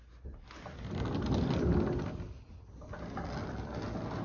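A sliding glass patio door: a click of the latch about half a second in, then the door rolling along its track, with a second, quieter stretch of rolling later.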